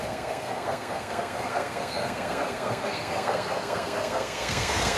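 O gauge model freight cars rolling past on the track with a steady rumble and clatter of wheels. Near the end a louder, heavier rumble builds as another model train comes closer.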